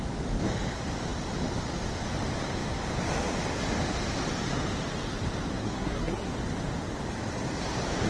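Ocean surf breaking and washing up a sandy beach in a steady rush, with wind buffeting the microphone.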